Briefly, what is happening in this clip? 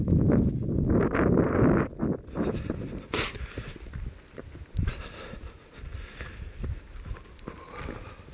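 A runner's footsteps on a dirt forest trail.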